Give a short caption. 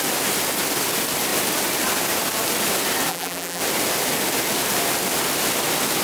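Dense artificial rain of the Rain Room installation pouring from the ceiling onto the floor grating: a steady, even hiss of falling water.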